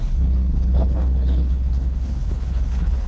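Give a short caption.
Very loud car-audio subwoofer bass playing.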